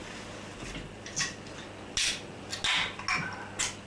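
A handful of sharp clicks and knocks from objects being handled on a table, about five in all, the two loudest a little past the middle.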